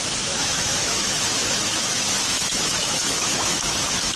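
Water sloshing and splashing in a plastic basin as a hand grips a pufferfish in it, over a steady hiss. Small splashes and drips come in from about halfway.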